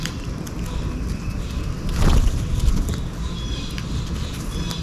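Outdoor yard ambience with scattered short bird chirps. About two seconds in comes a sudden loud thump close to the microphone, with a smaller one just after.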